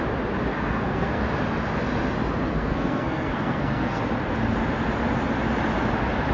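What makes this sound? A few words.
traffic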